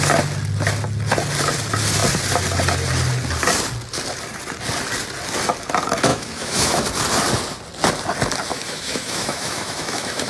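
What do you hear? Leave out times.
Thin plastic shopping bags rustling and crinkling as they are handled and rummaged through, in a dense run of small crackles.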